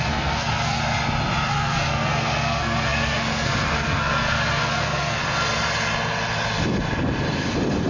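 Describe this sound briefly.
Diesel tractor engines running loud and steady.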